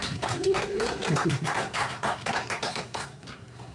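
A few people clapping by hand in a small room, the claps quick and uneven, dying out about three seconds in. A voice calls out with one held note about half a second in.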